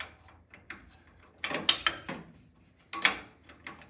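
A wrench working the mounting nuts of a power brake booster against a car firewall: scattered metal clicks, with two short runs of rattling clicks about two and three seconds in.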